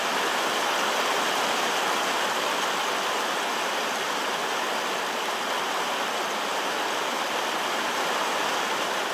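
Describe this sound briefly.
Steady rain falling on leaves and branches, an even hiss throughout.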